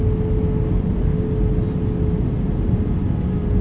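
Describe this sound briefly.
Airliner cabin noise from a window seat over the wing.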